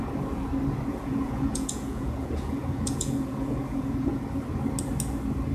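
Three quick double clicks of a computer mouse button, about a second and a half apart, over a steady low hum.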